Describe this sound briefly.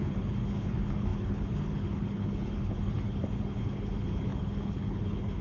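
Steady low hum and rumble with a constant droning tone, from a machine or motor running, with a few faint clicks now and then.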